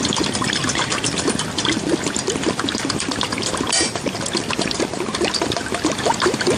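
Water pouring in a steady stream from a bottle into a camping pot heated on a burning spirit stove, hissing as it hits the hot pot. There is a brief click about halfway through.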